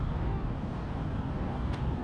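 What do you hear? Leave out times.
Steady rushing wind and road noise while riding a bicycle.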